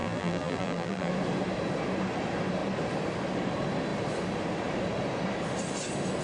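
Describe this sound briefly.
Empty coal train of aluminium gondolas rolling past close by: a loud, steady rolling noise of steel wheels on rail.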